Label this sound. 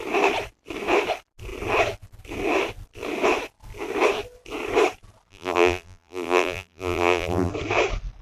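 fingernail scratching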